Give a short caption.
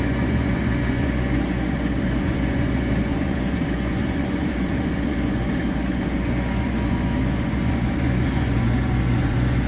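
Kubota U25 mini excavator's diesel engine running steadily.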